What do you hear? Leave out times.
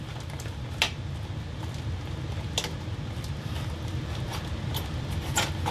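Insulated foil flexible duct being handled and fitted onto a bathroom exhaust fan's duct collar, rustling and crinkling with scattered short sharp crackles, over a steady low hum.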